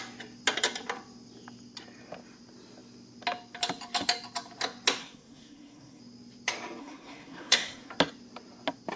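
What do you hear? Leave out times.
Ratchet wrench clicking in about five short bursts as it tightens the engine-guard bolts on a motorcycle, with metal knocks and the wrench grinding against the exhaust pipe.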